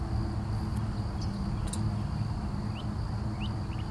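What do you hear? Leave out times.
Outdoor ambience: a steady high insect-like trill and a few short rising bird chirps over a steady low rumble.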